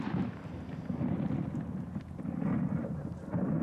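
Low rolling rumble and echo after a firework bomb's bang, dying away and swelling again a couple of times.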